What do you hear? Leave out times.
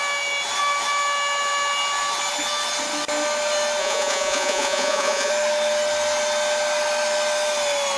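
Electric router running at full speed in an acrylic router jig, a steady high whine with small changes as acrylic box side panels are fed through to cut grooves.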